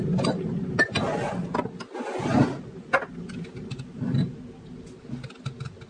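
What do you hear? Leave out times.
Tea being made with a Breville electric kettle.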